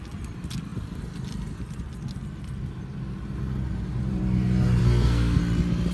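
A motor vehicle's engine running nearby, growing louder about four seconds in and then easing off, like a vehicle passing by.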